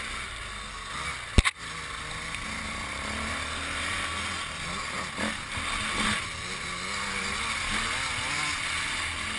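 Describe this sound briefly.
Dirt bike engine running and revving on a trail ride, under heavy wind buffeting on the microphone.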